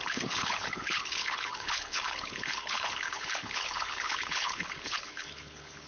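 Hands swishing and rubbing Malabar spinach (poi) leaves in a steel bowl of water, with irregular splashing and dripping as the soil is washed off the leaves. The splashing eases off briefly near the end.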